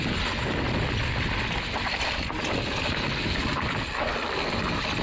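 Mountain bike riding downhill on a rough dirt singletrack: tyres rumbling over dirt, roots and stones, with occasional sharp knocks and rattles from the bike, and wind buffeting the microphone.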